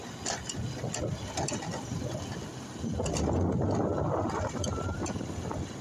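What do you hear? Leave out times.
Vehicle engine running at a steady low hum while driving along a dirt road, with scattered clicks and rattles.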